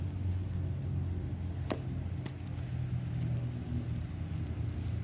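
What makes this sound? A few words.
stomp rocket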